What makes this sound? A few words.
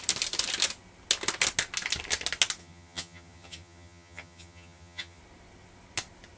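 plastic bag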